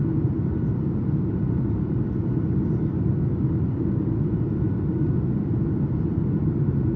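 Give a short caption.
Steady low rumble of cabin noise inside a Boeing 737-8 MAX airliner on approach: engine and airflow noise at an even level, with no changes in power.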